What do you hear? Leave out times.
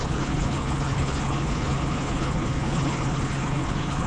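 Helicopter in flight: a steady, unchanging drone of engine and rotor, with a strong low hum under a wide hiss.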